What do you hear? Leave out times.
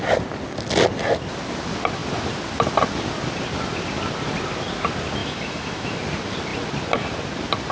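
Kitchen knife knocking against a wooden cutting board while cutting herbs and halving small limes.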